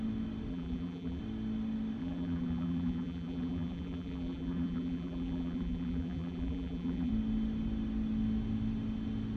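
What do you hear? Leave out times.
Cabin drone of a Piper PA-31T Cheyenne II's twin Pratt & Whitney PT6A-28 turboprops and propellers in cruise-descent on approach.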